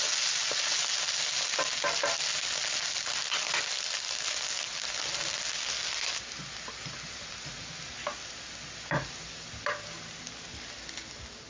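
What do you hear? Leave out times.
Fried rice sizzling hard in a hot frying pan while a wooden spatula stirs and scrapes it, with many small clicks.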